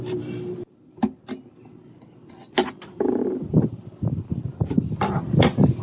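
Clicks and light clinks of a metal carpenter's square and a pencil handled on a pine board, with some scraping, the sharpest click near the end. A steady low hum cuts off about half a second in.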